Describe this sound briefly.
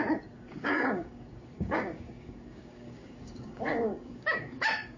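A small puppy barking in short, high yaps, about ten of them in little groups of one to three, during play with a toy.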